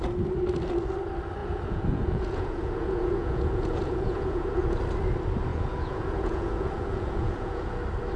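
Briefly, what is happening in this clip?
Mountain bike rolling fast down a steep paved road: wind rumbling on the handlebar-mounted microphone and a steady hum from the bike that drifts slightly up and down in pitch with speed. A few brief clicks and knocks come through along the way.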